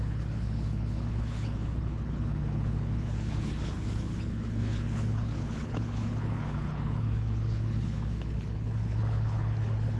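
A steady low motor drone with a faint haze of wind and water over it, and a single light click about five and a half seconds in.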